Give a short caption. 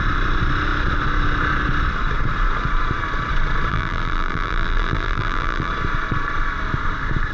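Honda CBF150 motorcycle's single-cylinder four-stroke engine running steadily while riding along, with frequent small knocks throughout.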